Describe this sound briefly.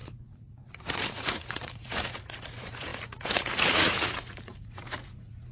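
Dry papery garlic skins and a paper bag crinkling and crackling as whole garlic bulbs are broken apart into cloves by hand.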